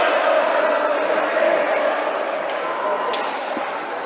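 Crowd noise in an indoor roller-hockey arena, a steady hubbub of voices slowly fading. A few sharp clicks of sticks, ball and skates on the wooden rink floor sound through it.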